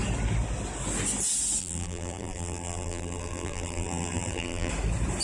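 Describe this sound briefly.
Diesel engine of a ten-wheel dump truck running steadily while its tipper bed is held raised to dump soil, with a few short hissing bursts.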